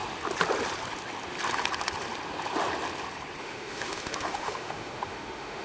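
Sea water sloshing and splashing around a swimming dog as it paddles, with a few brief sharper splashes in the first half.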